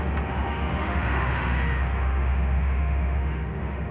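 An owner-type jeep driving: a steady low rumble of its engine and road noise, heard from inside the cabin.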